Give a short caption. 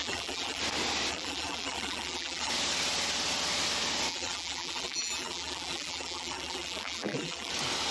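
Steady whooshing background noise.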